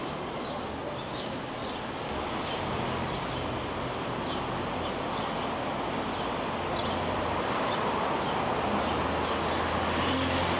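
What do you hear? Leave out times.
City street traffic noise.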